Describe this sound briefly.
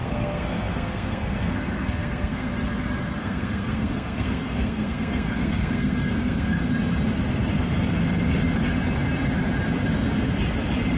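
A train running on the rails at the station.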